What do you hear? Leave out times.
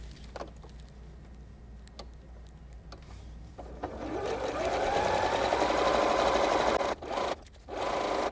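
Janome computerised sewing machine stitching a straight side seam.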